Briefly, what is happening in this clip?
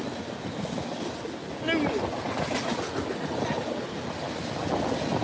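BNSF diesel freight train passing at speed close by.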